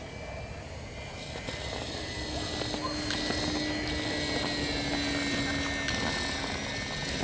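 Small radio-controlled FPV model plane's motor and propeller whining as it flies past, growing louder about one and a half seconds in and dipping slightly in pitch as it moves away.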